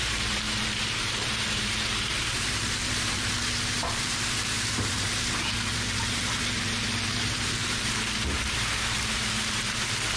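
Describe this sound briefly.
Chunks of beef sizzling steadily as they sear on a hot flat-top griddle, over a steady low hum, with a few light knocks along the way.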